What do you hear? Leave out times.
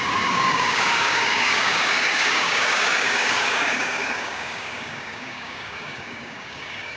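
Passenger train hauled by an EP09 electric locomotive passing close by.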